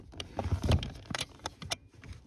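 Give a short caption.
Irregular clicks, knocks and low thumps of gloved hands and tools working around a car's clutch pedal assembly under the dashboard.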